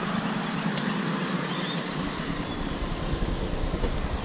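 Steady outdoor background noise with a low rumble that comes in about two seconds in, and a faint click near the end.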